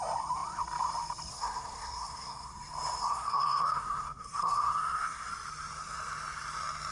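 A long hissing whoosh whose pitch creeps slowly upward for about eight seconds, then cuts off suddenly.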